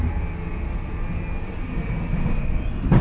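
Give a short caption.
Interior running sound of a JR E235 series electric train's motor car, with its Toshiba 140 kW totally enclosed traction motors and Mitsubishi SiC inverter.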